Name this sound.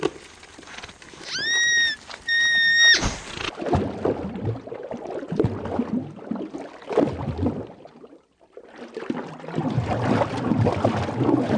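cat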